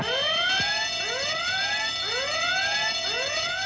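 Spaceship emergency alarm sounding in repeated rising whoops over a steady high tone, just after a short crash dies away at the start. It is the warning for a meteor hit that punctured the number two nitric acid tank.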